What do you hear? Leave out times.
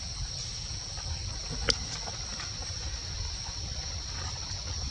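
Steady, high-pitched insect chorus, with a low rumble underneath.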